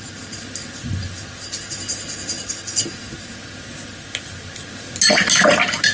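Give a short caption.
A round paintbrush faintly stirring gouache and water on a plate palette.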